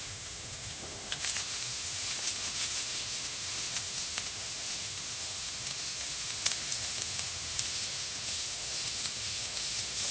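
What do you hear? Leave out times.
Small open wood fire crackling with a steady hiss and scattered sharp pops, meat sizzling on the hot stone slab over it.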